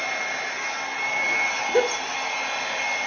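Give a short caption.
Small handheld blow dryer running steadily, a rush of air with a steady high whine, as it blows wet acrylic paint across the canvas.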